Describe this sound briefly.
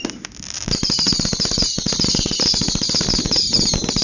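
Fireworks going off at close range.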